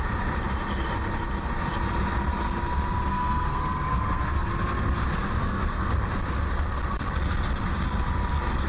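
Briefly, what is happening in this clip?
Go-kart engines at race speed, heard from on board the kart: the engine note climbs slowly along the straights and falls back for the corners, several times over, under a heavy low rumble.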